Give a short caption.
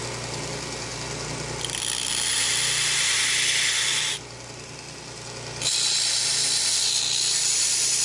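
Grizzly G1015 2x72 belt grinder grinding metal: a loud, steady abrasive hiss of the belt cutting the workpiece over the motor's steady hum.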